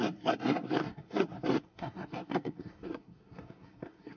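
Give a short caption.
A metal hive scraper rasping over the wooden boards of a beehive in quick repeated strokes, scraping them clean. The strokes come in two runs with a short pause between, and honeybees buzz around the hive.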